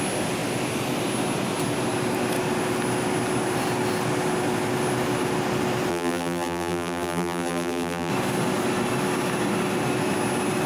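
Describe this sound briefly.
Inside an R142 subway car running through a tunnel: steady rumble of wheels on rail and running gear under a constant hum.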